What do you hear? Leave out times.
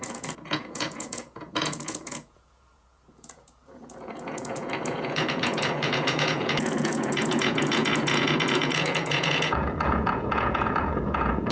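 Glass marbles rolling and clacking down a wooden wave-shaped marble-run slope.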